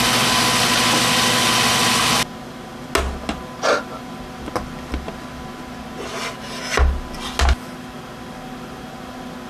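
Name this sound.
frying steak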